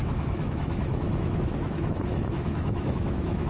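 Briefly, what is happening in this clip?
Small river boat's engine running steadily as the boat moves out along the river: a continuous low drone with a faint steady hum above it.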